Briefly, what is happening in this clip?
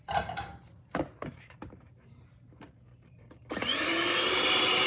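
A few sharp knocks.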